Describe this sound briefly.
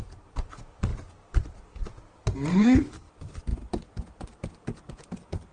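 Cat-meme video soundtrack: a quick, uneven run of sharp clicks and taps.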